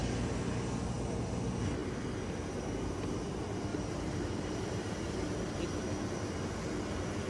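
Steady drone of aircraft engines running on an airport apron, with a steady hum underneath. The pitch of the hum changes about one and a half seconds in.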